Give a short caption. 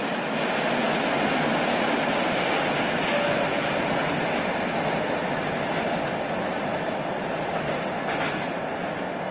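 Freight train of tank wagons rolling past close by.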